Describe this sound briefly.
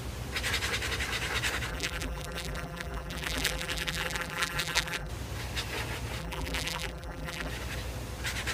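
Water brush scrubbing and stroking over toothy mixed-media sketchbook paper, blending dry pastel pigment with water.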